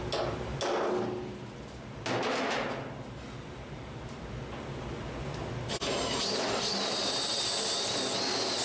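Hammer striking a center punch on a sheet-steel truck roof skin to mark the spot welds: a few light taps, then two heavy ringing blows about a second and a half apart. From about five and a half seconds in, a cordless drill runs for about three seconds with a steady high whine as it drills out a spot weld, with a short burst just after.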